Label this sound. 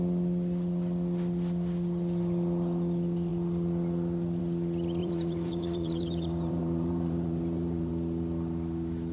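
birds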